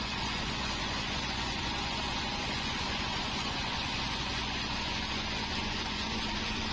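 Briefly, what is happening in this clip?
Bandsaw mill running steadily, its blade sawing lengthwise through a bayur wood log, with a constant machine hum under the cutting noise.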